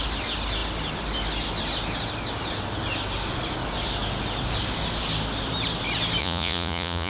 Am Leystapel, Thunmarkt, Köln - rush hour /w Rose-ringed parakeet
gathering place of Rose-ringed parakeets (Halsbandsittich, Kleiner Alexandersittich, Psittacula krameri). There are thousands living in Cologne. At this place near a busy road, hundreds of them gathering in a few trees in the evening.
(Sony PCM D50)
12 September 2019, 19:55